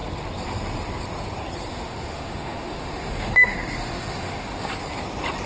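Steady outdoor background noise with a few faint ticks, broken about three and a half seconds in by one short, sharp high-pitched beep with a click, the loudest sound.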